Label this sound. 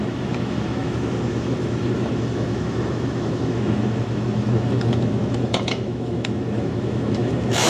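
power tool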